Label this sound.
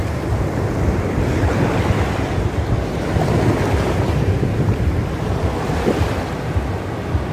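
ocean waves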